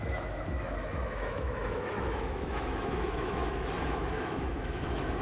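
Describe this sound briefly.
Jet engines of a jetBlue Airbus airliner at takeoff power as it climbs out close overhead.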